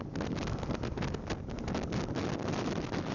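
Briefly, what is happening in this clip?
Lambretta scooter's two-stroke engine pulling through the gears.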